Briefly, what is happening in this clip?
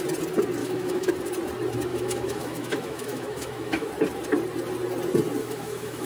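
Chopped onions tipped into a nonstick frying pan and stirred with a wooden spoon: scattered light knocks and scrapes of the spoon and onion pieces against the pan.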